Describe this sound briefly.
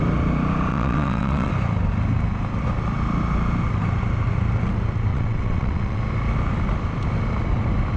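Honda Clubman motorcycle's single-cylinder engine running as the bike is ridden.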